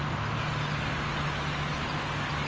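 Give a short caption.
Outdoor ambience: small birds chirping on and off, with two short rapid trills, over the steady low hum of distant road traffic.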